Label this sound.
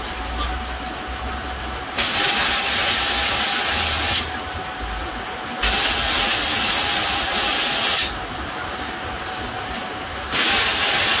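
welding arc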